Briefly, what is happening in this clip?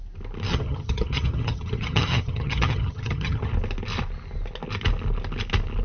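Rusty three-jaw lathe chuck being wound open with its T-handle chuck key: the scroll and jaws grind and scrape metal on metal, with irregular clicks, as the jaws back out.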